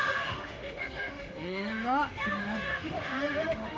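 Several people calling out and chattering at once, overlapping shouts from the spectators and players around a football pitch, fainter than a close voice.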